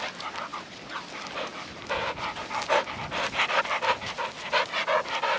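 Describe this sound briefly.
English springer spaniel panting close to the microphone, in a quick, even rhythm of breaths.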